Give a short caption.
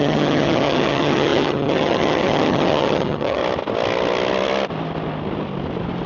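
Dirt bike engine revving up and down as the bike rides, its pitch rising and falling over and over. Wind noise runs under it on the helmet-camera microphone.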